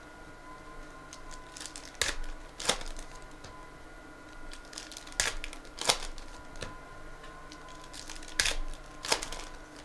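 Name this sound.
card pack wrapper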